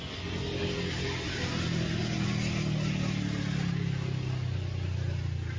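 Low engine hum of a motor vehicle, swelling over a few seconds and easing off near the end.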